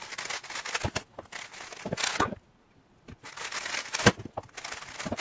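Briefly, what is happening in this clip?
GAN 356 XS 3x3 speedcube being turned very fast.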